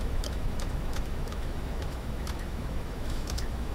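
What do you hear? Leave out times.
A few faint, scattered clicks from the computer's mouse and keyboard, about six spread out, over a low steady hum.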